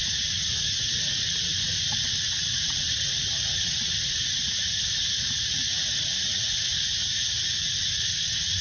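Steady high-pitched drone of an insect chorus, unbroken and even throughout, with a low rumble underneath.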